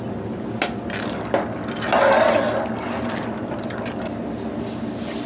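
Metal spoon stirring elbow macaroni in a pot of boiling water: two sharp clicks, then a swishing stir about two seconds in, over the steady bubbling of the water.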